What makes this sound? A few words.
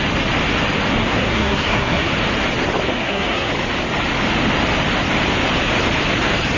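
waterfall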